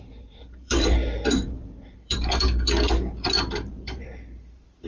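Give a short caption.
Two 9/16-inch wrenches clicking on the jam nuts of a Gravely Model L clutch adjusting rod as the nuts are tightened against each other: a few short groups of light metal clicks with quiet gaps between.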